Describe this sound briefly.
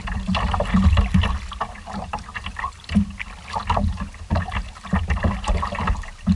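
Choppy water slapping and splashing against a kayak's hull under way, in irregular surges, with wind buffeting the deck-mounted camera's microphone.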